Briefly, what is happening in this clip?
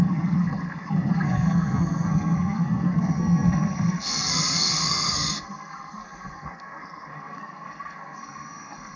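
A scuba diver breathing through a regulator underwater.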